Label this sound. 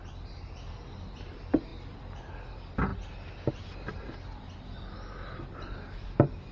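bird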